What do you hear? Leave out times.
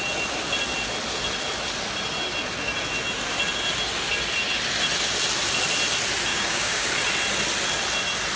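Remote-controlled model Christmas train running on its metal track.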